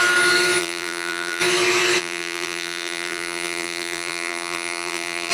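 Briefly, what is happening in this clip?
Table-mounted router with a roundover bit running, a steady high motor whine, while hardwood cot parts are fed past the bit to round over their edges; the cutting hiss rises and falls a little as the wood passes.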